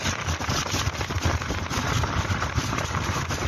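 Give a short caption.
Wind rushing over the microphone on a moving motorcycle.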